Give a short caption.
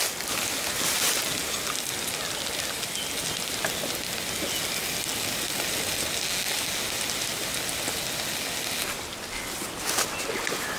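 Fried potatoes, eggs and meat sizzling in a frying pan: a steady high hiss with scattered small pops.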